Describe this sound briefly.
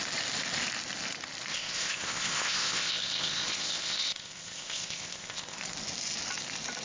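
Assorted fish pan-frying in oil on a round griddle pan, with a steady sizzle and fine crackles of spitting oil.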